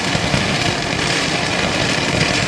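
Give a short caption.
Flux-core MIG welding arc from a Lincoln Electric Power MIG 210 MP.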